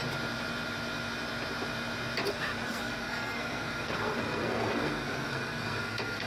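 A few sharp metal clicks and taps from hand tools on a golf cart's rusty rear brake drum and hub: two near the start, one about two seconds in, and two near the end, with handling rustle in between. A steady hum runs underneath.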